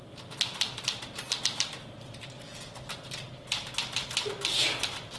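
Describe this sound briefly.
Fast typing on a keyboard, keys clicking in long continuous runs broken by a few short pauses.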